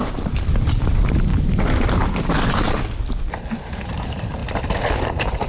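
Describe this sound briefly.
Mountain bike riding fast down a rough trail: wind buffeting the action-camera microphone, with tyres on dirt and rocks and the bike rattling and clattering over bumps.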